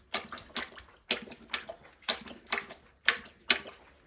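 Dog lapping water from a ceramic bowl, a wet slap with each lap, about two laps a second.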